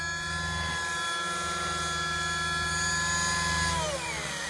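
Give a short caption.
Nitro-powered RC helicopter (T-Rex 600 Nitro Pro DFC with an OS 55 HZ Hyper glow engine) flying aerobatics, its engine and rotor note rising and falling with each manoeuvre.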